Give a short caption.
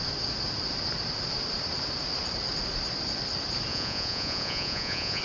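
Steady high-pitched drone of insects in a forest chorus, unbroken throughout, with faint short chirps now and then.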